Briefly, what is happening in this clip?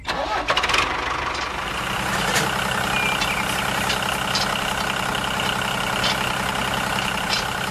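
Mini toy tractor running.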